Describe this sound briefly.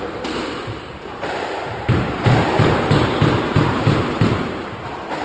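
Squash rally: repeated sharp smacks of the ball off the rackets, the walls and the wooden floor, echoing around the enclosed court.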